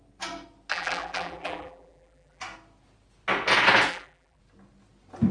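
Fingertip taps on a 13-inch tom's batter head near the tension rods, each a short ringing note, while the head is brought up in pitch with a drum key. Around the middle there is a louder scraping rustle as the drum is handled, and near the end a low knock.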